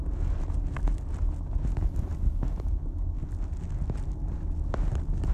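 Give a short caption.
Steady low rumble of a moving taxi heard from inside the cabin: road and engine noise, with scattered small clicks and knocks.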